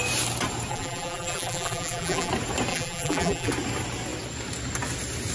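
Scattered rustling, light scrapes and clicks as a long-handled net is handled over a fence and through leaf litter, with a steady low hum underneath.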